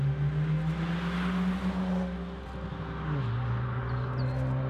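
2017 Honda Civic Si Coupe with an HKS Hi-Power cat-back exhaust driving by, its turbocharged 1.5-litre four-cylinder exhaust note rising slightly, then dropping sharply in pitch about three seconds in and holding steady.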